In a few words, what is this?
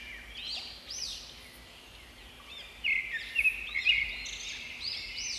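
bird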